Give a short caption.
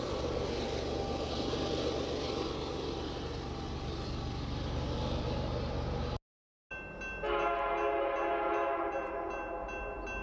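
A loaded coal train runs by with a low, steady rumble from its diesel locomotives and cars.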